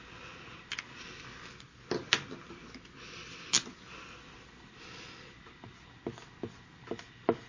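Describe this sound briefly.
Dry-erase markers writing on a whiteboard.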